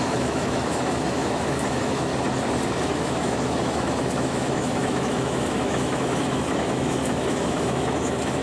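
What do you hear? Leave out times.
Rice combine harvester's engine and threshing mechanism running steadily as it cuts standing rice.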